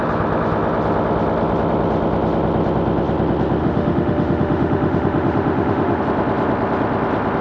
37 / Caterpilar / Toulouse - France
EREsecondERE/cortex- Mere/Dans la zone de lHippocampe_TTM2LMR-reflect_installation 2010
1 August 2010